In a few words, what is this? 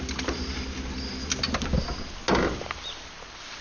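motor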